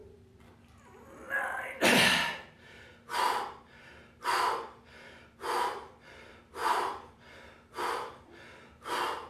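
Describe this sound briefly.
A man's hard, sharp breathing.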